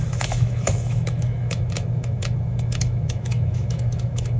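Sticker-book pages being leafed through and handled: a run of light, irregular clicks and ticks from the stiff sheets, over a low steady hum.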